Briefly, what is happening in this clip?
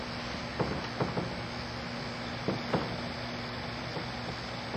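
Dry-erase marker on a whiteboard.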